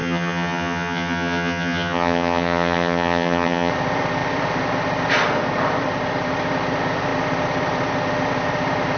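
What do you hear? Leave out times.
Heavy diesel engine of an all-terrain mobile crane running steadily under a lift.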